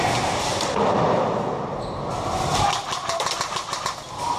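Airsoft rifle firing a rapid string of sharp shots, starting about three seconds in. Before that there is a noisy wash with one loud knock about a second in.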